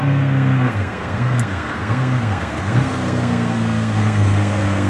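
Suzuki sportbike engine revved in about three quick throttle blips, each rising and falling, then held at a steadier, higher rev.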